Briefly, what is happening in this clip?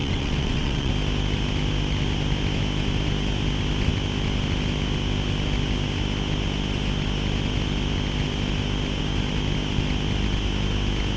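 A steady, unchanging engine-like hum with a constant hiss over it.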